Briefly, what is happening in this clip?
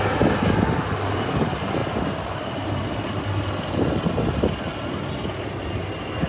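Display helicopters flying past overhead.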